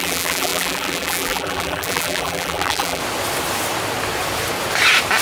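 Bamboo shoots and stalks being snapped and pulled by hand amid rustling vegetation: a few faint clicks, then a cluster of three or four loud, short crackling snaps near the end, over a steady background hiss.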